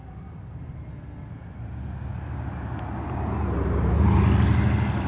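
Bugatti Veyron's 8.0-litre quad-turbo W16 engine running as the car drives slowly past close by. It grows steadily louder, is loudest a little after three and a half seconds in, and then fades.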